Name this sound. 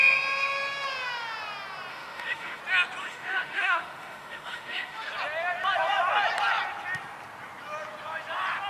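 siren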